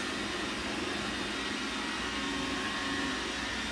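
Low, steady background noise with no distinct sound events: room tone.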